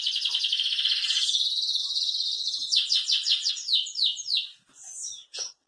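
A small songbird singing: a fast, high trill of rapidly repeated notes for the first two and a half seconds, then a run of quick separate chirps, about six a second, that stops shortly before the end.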